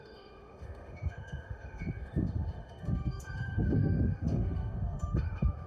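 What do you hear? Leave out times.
Large metal tubular wind chimes ringing continuously in gusty wind, many long overlapping tones struck over and over.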